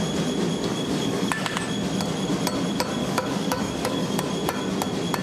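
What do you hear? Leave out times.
Hand hammer forging hot steel on an anvil.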